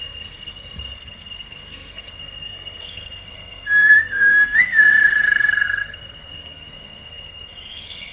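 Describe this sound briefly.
Large-footed wren babbler giving its monotonous, melancholic whistled call.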